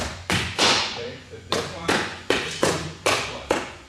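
A rattan eskrima stick striking a padded, helmeted sparring dummy over and over: a quick, uneven series of about ten sharp hits, each ringing briefly in the hall.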